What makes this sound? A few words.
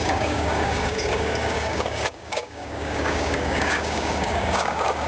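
ice mould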